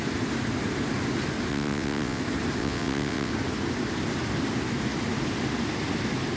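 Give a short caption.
River cascade's whitewater crashing over rocks close by: a loud, steady, deep rush of water.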